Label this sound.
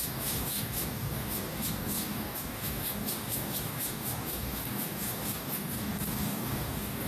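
paintbrush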